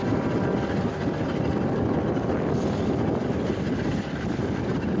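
Motorboat running steadily under way, its motor and the rush of water mixed with wind buffeting the microphone.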